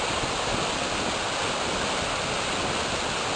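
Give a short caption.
Floodwater in a swollen creek rushing and churning over a low concrete dam: loud, steady whitewater noise.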